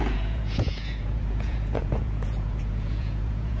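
A plastic pouch of Epsom salt being handled, with a few faint crinkles and one sharp knock about a second in, over a steady low hum.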